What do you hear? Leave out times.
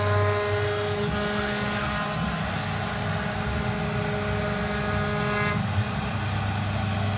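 Three-spindle CNC router carving a wooden door panel: the machine runs steadily, a set of steady whining tones over the noise of cutting.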